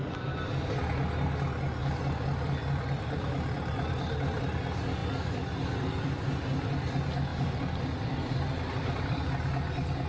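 Chevrolet Silverado pickup idling steadily through its newly fitted Carven exhaust and long-tube headers.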